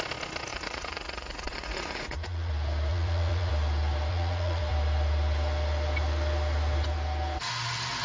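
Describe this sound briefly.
Powered hydraulic shop press running while its ram presses a wheel hub bearing out of a steering knuckle. The motor's low hum comes and goes.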